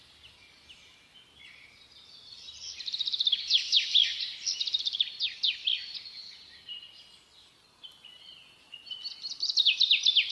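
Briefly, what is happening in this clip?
Birdsong.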